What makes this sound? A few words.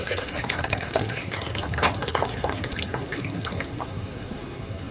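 water tap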